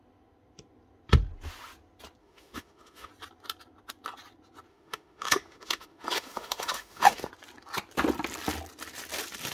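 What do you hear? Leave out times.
Hands handling cordless drill parts.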